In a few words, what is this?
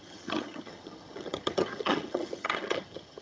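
kayak fitting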